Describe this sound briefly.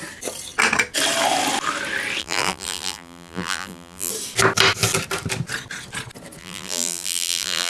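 Kitchen handling sounds from preparing and packing a lunchbox: scattered sharp clicks and taps of containers and utensils, with short stretches of rustling.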